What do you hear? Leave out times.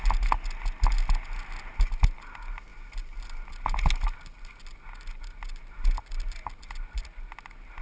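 Downhill mountain bike ridden fast over a dirt trail, heard from a helmet-mounted camera: a steady rush of wind and tyre noise with frequent clunks and rattles as the bike hits bumps and roots.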